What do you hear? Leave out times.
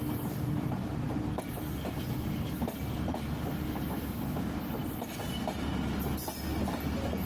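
Passenger express train passing close by: the diesel locomotive's engine drone comes first.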